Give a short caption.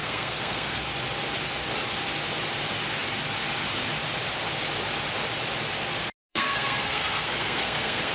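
Fish processing line machinery running: conveyors, motors and water spray merge into a loud, even noise with a faint steady hum.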